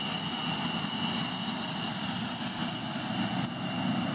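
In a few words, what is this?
jet engine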